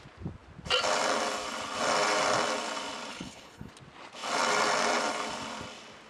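Electric starter motor on a Lawn-Boy mower's Tecumseh engine whirring in two bursts, about two seconds and then a second and a half, with the spark plug disconnected so the engine does not fire. The starter is being tested after its drive gear was lubricated to make it drop and engage the flywheel, and it is not yet quite working right.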